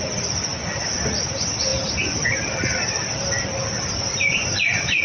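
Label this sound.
common myna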